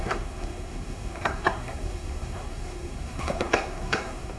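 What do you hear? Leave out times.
Plastic clicks and clacks of a portable CD stereo's buttons and controls being pressed and handled, in scattered groups of a few clicks each.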